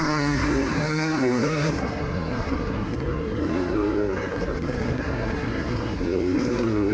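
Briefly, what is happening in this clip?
Dirt bike engine being ridden hard, its pitch rising and falling over and over as the rider works the throttle and gears.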